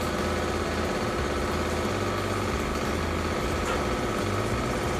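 A steady engine-like drone with a low hum, unchanging throughout.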